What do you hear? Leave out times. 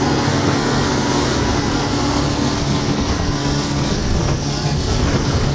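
Speedboat running steadily at speed: a constant engine drone over the rush of churning water and wind.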